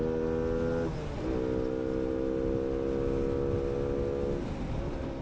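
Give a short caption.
Honda Wave underbone motorcycle with a '54' big-bore engine build, heard from the rider's seat under hard acceleration.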